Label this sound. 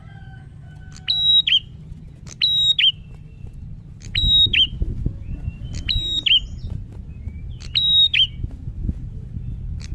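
prinia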